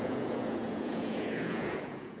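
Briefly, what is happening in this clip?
Boeing B-17 bomber's four radial piston engines droning with a steady propeller note, growing louder as it comes in low.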